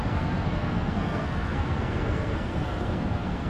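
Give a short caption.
City street ambience heard while walking along the footpath: steady traffic noise from passing cars.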